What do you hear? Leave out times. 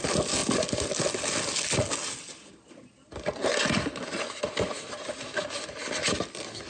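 Plastic wrap being torn and crinkled off a cardboard trading-card box in a run of crackles.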